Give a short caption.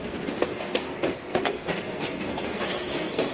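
Electric multiple-unit train approaching and running past over station trackwork.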